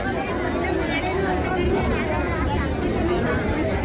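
Several people talking at once, overlapping chatter with no single voice standing out.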